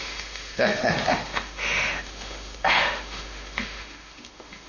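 A wooden spoon stirring and scooping in a pan of stewed mushrooms. There are a few quick knocks against the pan about a second in, then wet scraping and slopping sounds.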